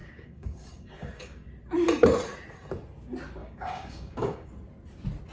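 Stainless steel mixing bowls and utensils clinking and knocking on a kitchen counter while cookie dough is being mixed, in scattered clinks with the loudest knock about one and a half seconds in.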